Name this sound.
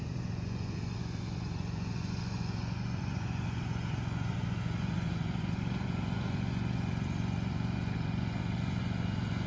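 lawn mower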